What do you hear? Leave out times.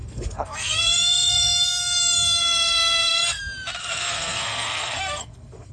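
A bullfrog screaming with its mouth open, the cry it gives when alarmed.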